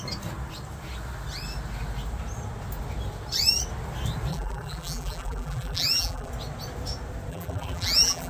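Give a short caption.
Fife canaries calling.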